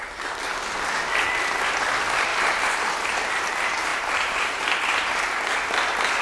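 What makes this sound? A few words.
applause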